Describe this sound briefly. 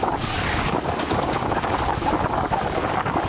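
Steady rushing wind noise on the microphone of a camera moving along a road at riding speed, heavy in the low end.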